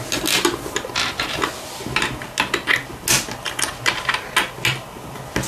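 Small plastic K'nex pieces clicking and snapping as a rod is pushed into a connector: a run of irregular short clicks, the sharpest about three seconds in.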